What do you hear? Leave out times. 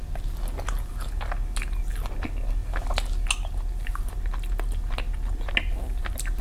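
Close-miked chewing and biting of soft food, an irregular run of short mouth clicks and smacks, over a steady low hum.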